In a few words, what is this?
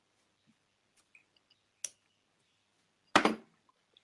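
handling noise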